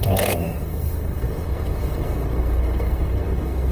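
Steady low rumble of a car's engine and tyres, heard from inside the cabin while driving slowly. A brief voice-like sound comes about half a second in.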